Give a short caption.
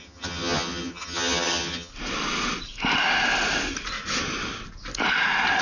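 A man breathing heavily and audibly, about six breaths in and out.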